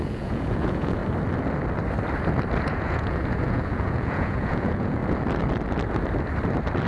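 Wind buffeting the microphone of a camera on a moving bicycle: a steady, fairly loud low rumble with no let-up.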